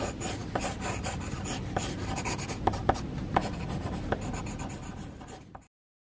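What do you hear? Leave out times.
Hand-drawn strokes scratching across a sheet of paper, with frequent sharp ticks of the drawing tip on the page.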